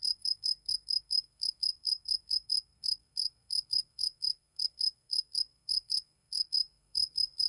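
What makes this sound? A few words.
cricket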